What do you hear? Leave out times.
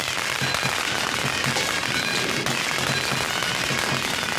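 A string of firecrackers going off continuously: a rapid, dense crackle of small bangs that does not let up.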